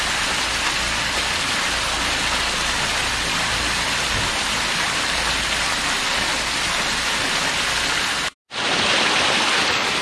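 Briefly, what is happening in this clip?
Steady rushing and splashing water from a tank crowded with feeding catfish churning the surface, mixed with water running from hoses and pipes.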